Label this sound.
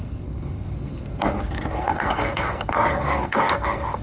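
spoon stirring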